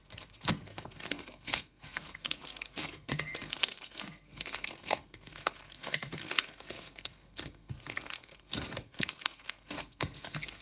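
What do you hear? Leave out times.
Slime being pressed, squeezed and stretched by hand in a metal bowl, giving dense, rapid crackling and crinkling pops with only brief pauses.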